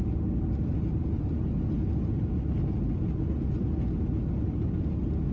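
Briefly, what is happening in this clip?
Cabin noise of a Boeing 747-400, heard from a window seat behind the wing as the jet speeds along the runway for takeoff: a loud, steady, deep rumble of its four Rolls-Royce RB211 turbofans and the wheels on the ground.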